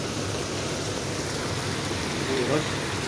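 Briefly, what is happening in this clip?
Heavy rain pouring onto a paved street and parked cars: a loud, steady, even hiss of water.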